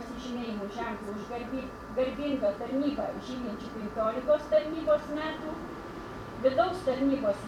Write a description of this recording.
honouring firemen on Firefighter's Day